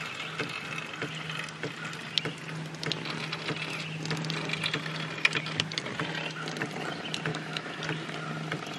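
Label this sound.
pouring water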